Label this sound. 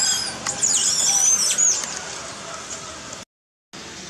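animal calls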